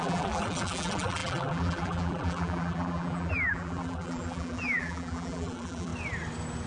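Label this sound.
pedestrian signal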